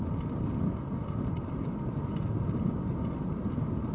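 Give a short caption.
Wind and road rumble picked up by a bicycle's handlebar-mounted GoPro Hero 2 as the bike rolls along a paved path: a steady low rush with a faint steady whine above it.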